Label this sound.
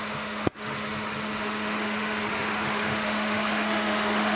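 track machine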